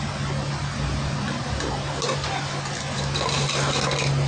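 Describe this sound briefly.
Light clicks and taps from thin plastic cups being handled, about four spaced out.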